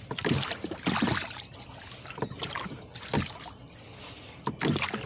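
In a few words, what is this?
rowboat oars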